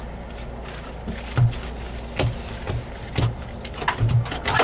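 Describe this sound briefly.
Trading card packs being torn open by hand: four crackling bursts of foil wrappers ripping and crinkling, with small clicks and taps of cards being handled and laid down in between.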